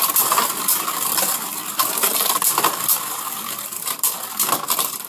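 Two Beyblade Burst tops, Z Achilles and Wonder Valtryek, spinning and grinding across the plastic Rail Rush stadium floor. Frequent sharp clacks mark their collisions and hits against the stadium walls.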